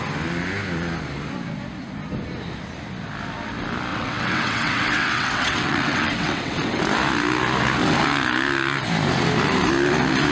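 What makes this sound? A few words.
dirt bike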